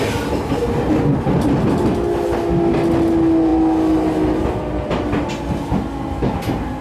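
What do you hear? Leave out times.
JR 209 series 3100-subseries train with a GTO-VVVF inverter and MT73 traction motors, running under the car floor, with wheels clacking over rail joints.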